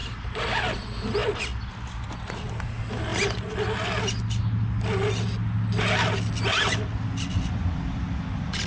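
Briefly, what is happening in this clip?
Redcat Gen8 scale RC crawler's electric motor and gearbox whining in short, irregular blips of throttle, with the tyres scrabbling and scraping on rock and wood as it climbs.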